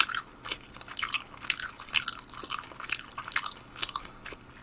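A person chewing a mouthful of buffalo wing close to the microphone, with irregular crunching.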